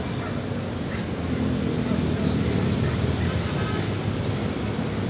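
Steady low rumble of distant city traffic, with faint voices.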